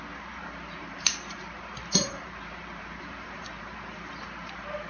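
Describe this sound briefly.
Light clicks and knocks of a roll of double-sided tape and paper pieces being handled on a table.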